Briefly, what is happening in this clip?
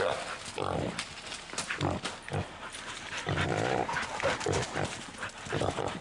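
Caught wild hog, a sow, squealing and grunting as its legs are tied.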